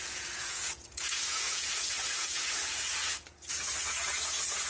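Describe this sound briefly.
Garden hose spray nozzle spraying water in a steady hiss onto a window air conditioner.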